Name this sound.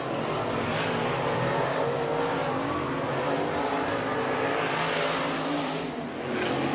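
race car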